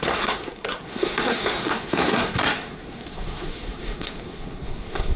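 Irregular rustles and light clicks of objects being handled at close range.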